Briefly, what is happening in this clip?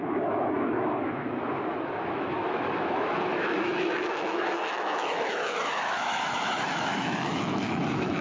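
Lockheed Martin F-22A Raptor's two Pratt & Whitney F119 turbofans, a loud jet roar as the fighter climbs away from a low pass over the runway and banks around overhead.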